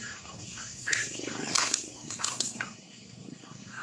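People talking, with a low rattling buzz underneath through most of the middle and a few sharp clicks about two seconds in.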